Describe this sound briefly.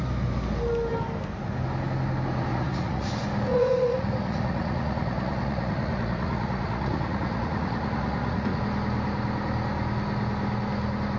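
Fire engine's diesel engine running.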